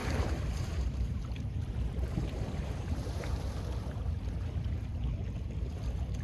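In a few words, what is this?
lake waves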